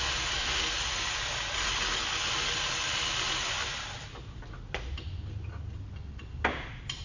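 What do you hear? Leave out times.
Mechanic's tools working on a car's engine and drivetrain parts: scattered metal clicks, knocks and short tool bursts.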